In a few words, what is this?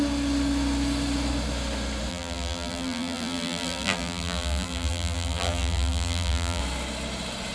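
excavator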